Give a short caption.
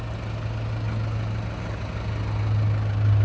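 JCB 214S backhoe loader's diesel engine running steadily while the loader and backhoe hydraulics are worked.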